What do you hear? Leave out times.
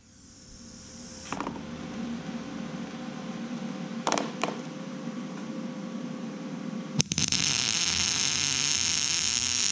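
MIG welder arc crackling and sizzling as a steel pin is tacked.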